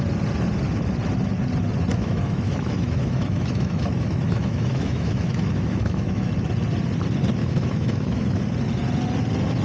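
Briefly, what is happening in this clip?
Motorcycle engines on a slow group ride.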